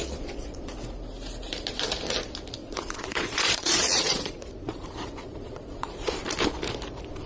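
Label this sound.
wrapping paper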